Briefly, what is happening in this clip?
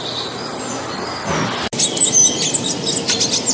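Small songbirds chirping and singing, many short high calls and trills overlapping.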